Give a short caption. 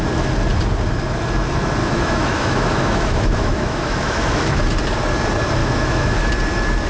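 Cabin noise of a REVA G-Wiz electric city car on the move, with no engine running: a loud, steady low rumble from the road and tyres, a thin steady high whine, and a few brief knocks.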